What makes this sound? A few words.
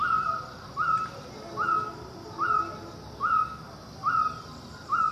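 bird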